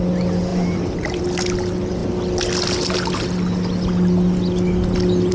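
Steady low electric hum of a bass boat's motor, fading in and out, while a fish is fought on a spinning rod. Short splashy crackles about two to two and a half seconds in, with a few scattered clicks, as the hooked fish thrashes near the surface.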